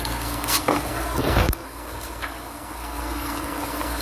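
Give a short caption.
Handling sounds at a gas stove: a few light clicks.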